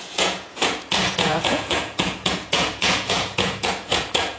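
An upturned metal cake tin, resting on a plate, being tapped rapidly and evenly by hand on its base, about three to four knocks a second, to loosen a steamed semolina cake and drop it out onto the plate.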